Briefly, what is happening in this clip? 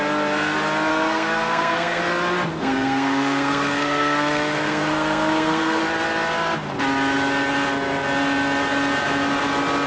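BMW E36 race car's engine heard from inside the cockpit under hard acceleration.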